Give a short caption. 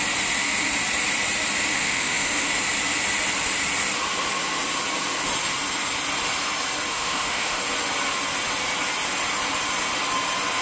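Band sawmill running steadily, its band blade cutting along a teak log, with a high machine whine over a hiss; the sound shifts abruptly a few times.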